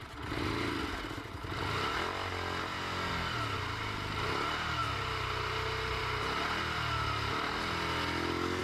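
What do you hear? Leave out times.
Honda Shadow VT125C's small air-cooled V-twin engine running, its revs rising and falling again and again. The owners suspect cracked intake manifolds letting in a vacuum leak.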